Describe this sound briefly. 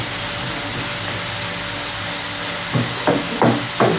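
Wooden spatula knocking and scraping against a metal frying pan while stirring food strips.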